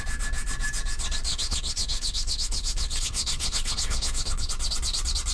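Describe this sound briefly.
Abrasive sanding stick rubbed rapidly back and forth against the steel of a Joseph Dixon #6 pricking iron clamped in a vice, sanding off surface rust.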